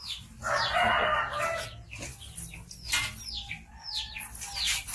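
A rooster crows once, starting about a second in, over a run of short, high, falling bird chirps.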